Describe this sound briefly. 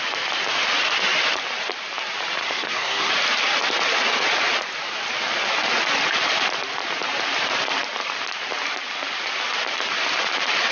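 Rain falling steadily: a dense hiss with many sharp drops striking close by.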